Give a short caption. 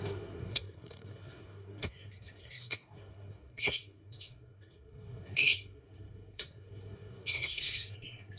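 Lovebirds calling in their breeding cages: short, sharp, high-pitched chirps that come in irregular bursts again and again, with a few dull bumps in between.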